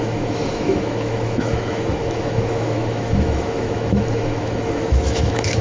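Steady electrical or fan-like background hum, with a few light clicks and knocks of tools and wire being handled, the sharpest near the end.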